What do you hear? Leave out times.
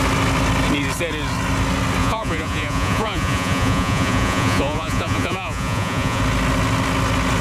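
Engine running steadily with a constant hum.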